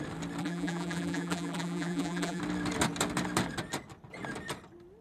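Electric anchor windlass running: a steady motor hum with the chain clattering over it in quick clicks. It starts abruptly and cuts off after about three and a half seconds.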